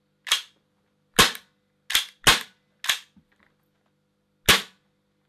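Gas blowback airsoft pistol, an FNX-45 Tactical, firing six sharp cracks, each with the slide snapping back. The shots come at uneven intervals, with a quick pair about two and a half seconds in and a longer gap before the last one.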